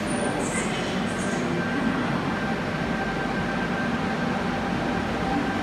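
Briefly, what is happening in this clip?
A double-deck electric suburban train pulls out of an underground station platform.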